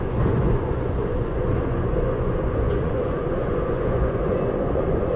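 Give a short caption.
The inside of a SEPTA Regional Rail electric train car while it is moving: a steady rumble of wheels on the track with a steady hum.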